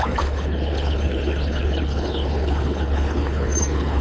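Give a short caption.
Steady low rumble and water wash from a small boat moving along a river.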